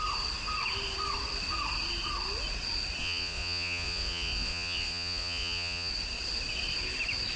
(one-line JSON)
{"title": "Tsendze Rustic Campsite, Kruger Park, South Africa - Dawn Chorus", "date": "2016-10-11 05:07:00", "description": "First sounds of day. Ground Hornbills, Hippos and much more. EM172's on a Jecklin Disc to SD702", "latitude": "-23.56", "longitude": "31.44", "altitude": "311", "timezone": "Africa/Johannesburg"}